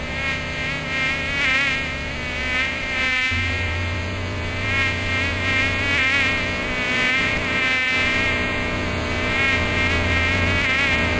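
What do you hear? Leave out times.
Buzzing of a flying insect's wings, a fly-like drone that wavers up and down in pitch and swells and fades as it passes.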